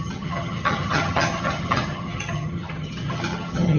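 Metal utensil clicking against a stainless steel mixing bowl, several light irregular taps a second, as egg yolk mixture is stirred while warm milk is ladled in to temper it.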